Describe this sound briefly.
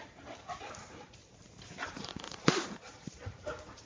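Two dogs, one a Doberman, playing and running on a concrete floor: panting.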